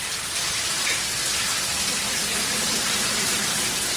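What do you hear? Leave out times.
Shower running: a steady hiss of water spray falling in a shower stall.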